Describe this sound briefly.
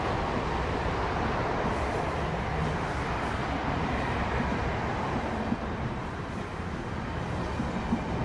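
Amtrak passenger train's stainless-steel cars passing at speed close by, a steady rush of wheel and air noise with scattered clicks of wheels over rail joints.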